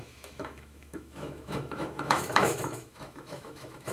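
Metal hive tool scraping old beeswax and propolis off the wooden bar of a beehive frame, in a series of short, rough strokes, the loudest a little after two seconds in.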